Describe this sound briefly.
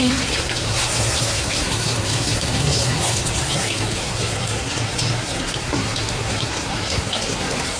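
Egg-and-breadcrumb-coated chicken cutlets shallow-frying in oil on a tawa: a steady sizzle with many small crackles and pops.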